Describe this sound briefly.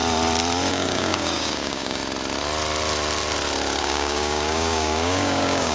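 Two-stroke gas string trimmer running, its engine revving up and falling back over and over.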